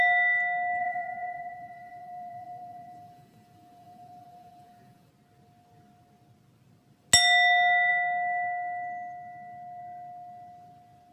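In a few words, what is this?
singing bowl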